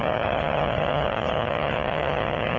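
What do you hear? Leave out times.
Powerline interference heard through a Kenwood TS-480 transceiver in AM mode: a steady, harsh static that keeps on as the radio is tuned across the 10 m and 6 m bands.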